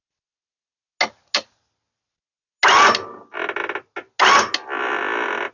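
Powerwinch P92001 popup camper lift winch being worked while its upper limit switch is set: two small clicks, then two loud clunks with short rattling between them, and near the end a steady motor run of about a second that cuts off.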